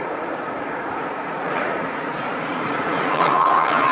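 Airbus A330 jet airliner on final approach, its engine noise growing louder as it nears. About three seconds in it swells sharply, and a steady high whine from the engines comes in.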